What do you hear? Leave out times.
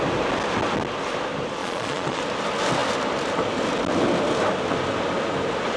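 Typhoon wind and heavy rain lashing a moving car, a dense steady rush of noise.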